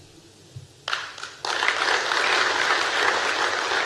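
Audience applauding: a few claps start about a second in, then the whole room joins in and the applause carries on steadily.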